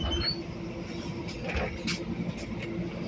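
Creaking and clunking of a MAN NL 283 city bus's door mechanism and interior fittings, with a few short knocks, over the bus's steady low hum.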